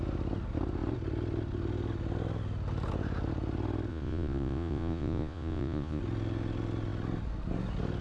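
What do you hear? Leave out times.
KTM 790 Adventure R's parallel-twin engine running at low to moderate revs, rising and falling in pitch as the throttle is worked, with frequent knocks and clatter as the bike rides over rocky trail.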